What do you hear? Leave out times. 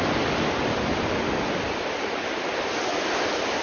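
Ocean surf.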